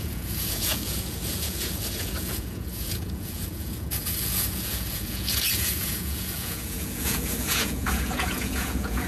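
Wet squelching and dripping as a hand squeezes and lifts shredded pickled cabbage out of its brine in a plastic bucket, with the loudest squelch about five and a half seconds in.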